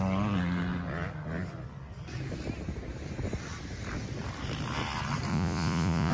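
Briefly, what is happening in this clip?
Motocross bike engines revving on the track, their pitch climbing and dropping with throttle and gear changes.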